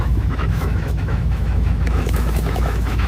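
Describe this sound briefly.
German Shepherd dog panting steadily.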